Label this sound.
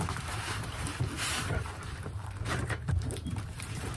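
plastic packaging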